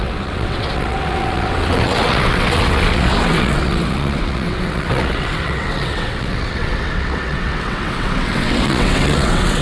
Sec., Nanjing E. Rd., East Dist., Taichung City - Site construction sound
Site construction sound, Traffic sound, Excavator, Binaural recordings, Sony PCM D100+ Soundman OKM II